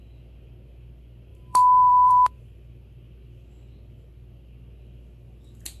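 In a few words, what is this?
bleep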